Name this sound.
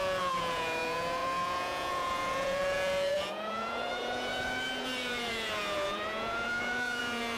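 electric plane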